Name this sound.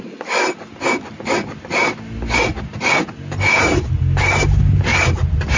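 hide scraping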